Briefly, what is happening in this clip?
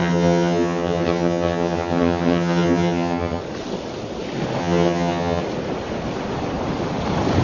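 Ocean surf.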